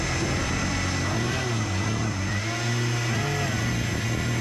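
RC hovercraft's electric HP server fans running hard, a steady low hum with whining tones that rise and fall as the throttle changes.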